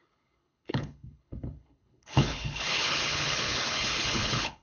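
Power drill with a long screwdriver extension bit running for about two seconds, backing out one of the screws that hold the meat grinder's gear-housing cover; a few short knocks come first.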